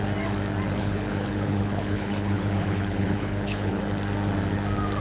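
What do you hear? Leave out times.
Steady low electrical hum from the public-address system. Faint voices murmur over it.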